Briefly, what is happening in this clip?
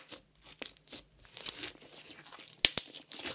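Clear slime mixed with makeup and glitter, worked by hand: pressed, squeezed and stretched, giving a dense run of sharp clicks and pops.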